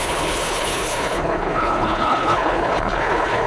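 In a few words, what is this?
skid steer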